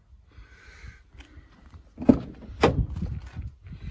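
Land Rover Freelander 2 rear passenger door being unlatched and opened: a light click from the handle, then two sharp clunks about half a second apart as the latch releases and the door swings open.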